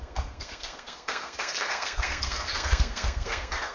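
A small audience applauding, with dense clapping throughout. Low thumps from a handheld microphone being handled come in about halfway through.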